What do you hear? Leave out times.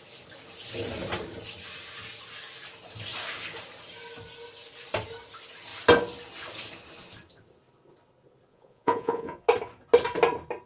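Dishwashing in a stainless-steel sink: tap water runs while dishes knock and clink in the washing tub.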